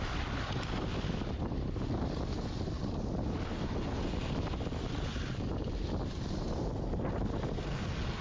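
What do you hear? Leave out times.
Wind buffeting an action camera's microphone during a fast ski run, over the hiss and scrape of skis on an icy, hard-packed piste.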